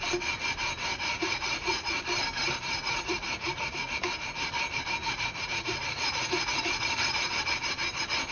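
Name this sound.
fret leveling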